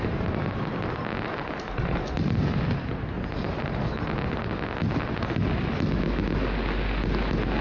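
Fireworks display: a rapid, irregular run of bangs and crackles from bursting shells over a continuous hissing rush. A low rumble joins about two-thirds of the way through.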